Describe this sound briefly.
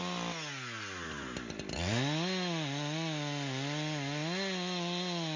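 Perla barb 70cc two-stroke chainsaw cutting a log.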